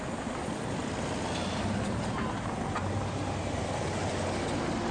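Two Tatra trams approaching on street track make a steady low rumble that grows slightly louder as they come closer, mixed with passing street traffic.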